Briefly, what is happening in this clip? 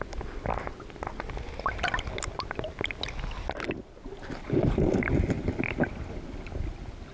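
Surf water churning as heard by a submerged camera.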